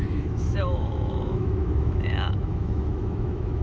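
Car driving at highway speed, heard from inside the cabin: a steady low rumble of tyre, road and engine noise.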